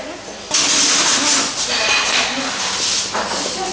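Indistinct voices over a loud hissing noise that sets in about a second in.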